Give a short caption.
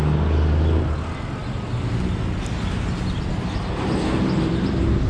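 Road traffic passing close by on a highway: buses, trucks and cars go past one after another, their engines swelling and fading several times.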